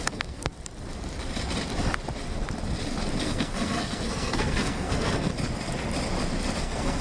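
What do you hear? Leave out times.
Dog sled gliding over snow: a steady rough rush of wind on the microphone and the runners on the trail.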